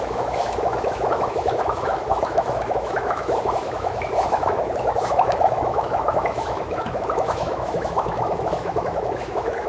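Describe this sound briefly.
Dry ice bubbling steadily in a bowl of hot water as it turns to fog, with a few faint clicks.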